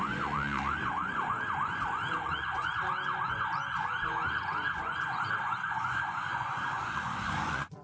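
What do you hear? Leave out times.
Ambulance siren in a fast yelp.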